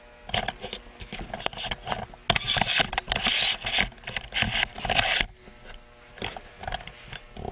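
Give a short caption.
Clatter of handling and moving about.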